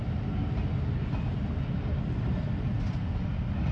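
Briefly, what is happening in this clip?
BR Standard Class 4MT steam locomotive 76079 pulling away.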